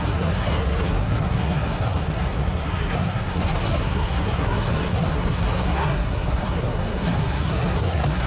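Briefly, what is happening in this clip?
Steady heavy rumble of a rail car rolling along the track, heard from aboard, with scattered clicks from the wheels.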